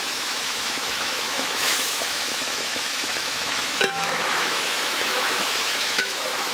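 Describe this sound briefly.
Turmeric-coated fish pieces frying in hot oil in a kadai: a steady, even sizzle.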